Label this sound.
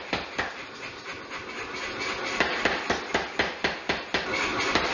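power hammer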